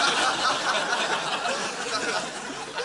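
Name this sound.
audience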